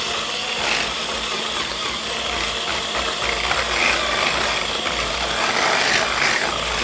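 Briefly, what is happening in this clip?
HomeSmart cordless USB-rechargeable hand mixer running steadily with its whisk attachment, beating cream cheese into a milk and lemon-gelatin mixture until smooth.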